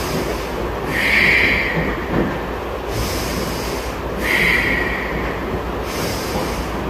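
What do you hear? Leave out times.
A woman breathing hard in rhythm with repeated leg lifts.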